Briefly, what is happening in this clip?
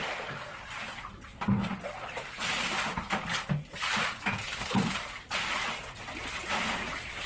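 Water poured from a dipper splashing over small wet dogs and onto a tiled floor.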